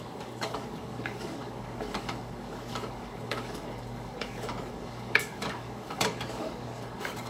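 Wooden spatula stirring thick meat sauce in a nonstick pan, knocking against the pan in irregular light clicks, with two louder knocks a little past the middle.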